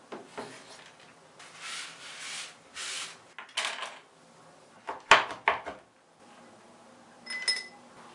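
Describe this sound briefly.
Kitchen knife chopping chocolate on a wooden cutting board.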